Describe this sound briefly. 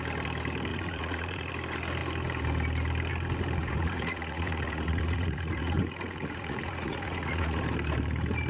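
1941 Caterpillar D2 crawler tractor's four-cylinder diesel engine running steadily while the crawler pulls a two-bottom moldboard plow through the ground.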